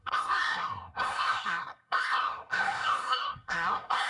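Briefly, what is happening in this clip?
Domestic geese honking, short loud calls again and again.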